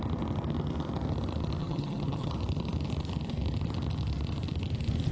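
Loud, steady, dense rumbling noise from a sound installation's loudspeakers. Strong bass sits under a wide hiss, unchanging throughout.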